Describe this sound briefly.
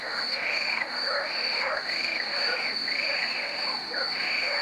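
Chorus of several male pool frogs (Rana lessonae) calling over one another, territorial 'ouais' calls mixed with mating songs in a dense rapid run of croaks.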